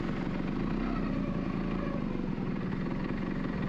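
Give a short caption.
1989 Kawasaki B1's two-stroke single-cylinder engine pulling away and running up through the gears.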